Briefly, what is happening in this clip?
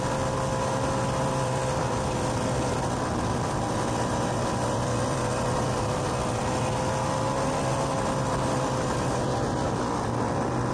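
A 1967 Ski-Doo Olympique's 250cc single-cylinder two-stroke engine runs steadily while the sled travels along the trail.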